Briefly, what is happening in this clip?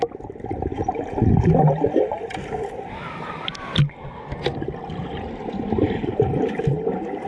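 Water rushing and gurgling, with sharp knocks and splashes now and then.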